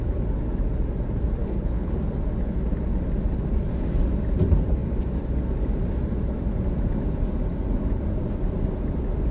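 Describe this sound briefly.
Steady low rumble of engine and road noise from a moving road vehicle, heard from inside the cabin.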